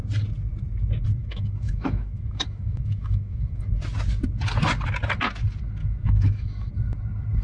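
Handling noise of a 1990s plastic laptop case being picked up, turned over and set down with gloved hands: scattered light clicks, taps and rustles, with a few sharper knocks about one and a half and four and a half seconds in, over a low steady hum.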